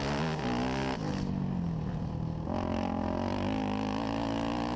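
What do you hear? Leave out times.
Yamaha YZ400F motocross bike's single-cylinder four-stroke engine revving hard under race load, its pitch climbing and falling again and again as the rider works the throttle and gears.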